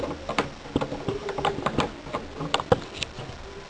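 Irregular light clicks and taps of a hand handling a USB cable plug against a laptop, pushing it into the side port, with a few sharper clicks about half a second, two and three seconds in.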